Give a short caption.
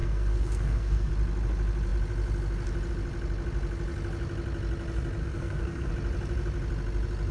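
Car driving along a snow-covered road, heard from inside the cabin.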